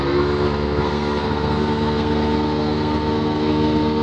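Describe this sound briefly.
Motorboat engine running steadily under load while towing, with water and wind noise underneath.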